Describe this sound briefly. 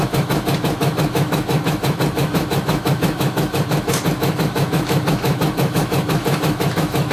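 CNY E960 computerized embroidery machine stitching at speed: a steady, rapid, even needle rhythm, running smoothly without trouble.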